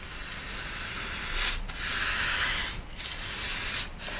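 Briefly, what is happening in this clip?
Paintbrush bristles scrubbing matt paint onto a textured plaster window reveal: a faint, scratchy brushing in strokes, broken by brief pauses.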